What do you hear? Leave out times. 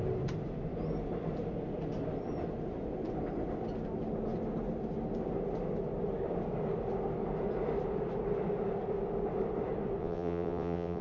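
Seoul Metro Line 2 subway train running between stations, heard from inside the carriage: a steady, loud rumble of wheels on rail with a hum, and a few faint clicks.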